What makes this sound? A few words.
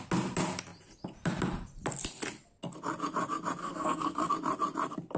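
hand saw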